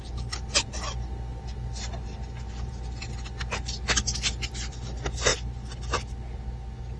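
Small scissors snipping through a black cardstock circle, cutting out a curved hairline shape. The snips are faint, short and irregular.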